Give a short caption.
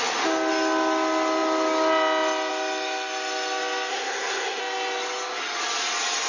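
Diesel freight locomotive air horns sounding three long multi-note chords, over the steady noise of the passing trains' engines and wheels.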